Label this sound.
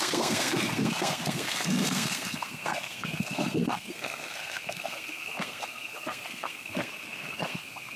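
dog splashing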